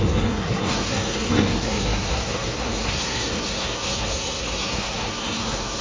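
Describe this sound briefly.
A steady hiss inside a Haas ST-20 CNC lathe cell, as its enclosure stands open for robot part loading.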